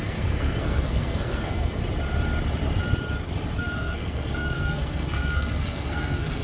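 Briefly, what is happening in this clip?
A bus's reversing alarm beeping at an even pace over the low rumble of its engine running.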